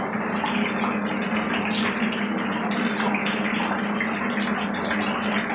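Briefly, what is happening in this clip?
Heavy rain falling onto standing water: a dense, steady splashing of drops with many small ticks, over a steady low hum.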